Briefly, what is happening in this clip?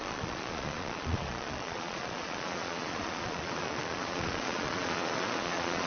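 Sea surf breaking and washing over a boulder beach below a cliff.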